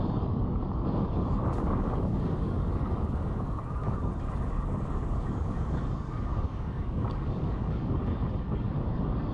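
Steady rushing of wind over a rider-mounted camera's microphone, mixed with mountain bike tyres rumbling over a dry dirt trail at speed.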